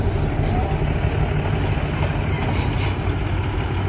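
Diesel engine of a loaded goods truck idling with a steady low hum.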